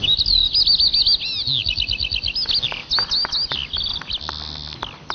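Recorded birdsong from the dance's backing track: a rapid, varied run of high chirps and trills that thins out and fades toward the end.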